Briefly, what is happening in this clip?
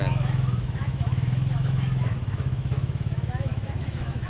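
Motorbike engine idling close by, a steady low pulsing hum, with people talking in the background.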